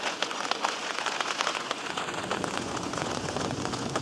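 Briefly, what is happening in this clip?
Rain falling on leaves and the river surface: a steady hiss with many small drop ticks.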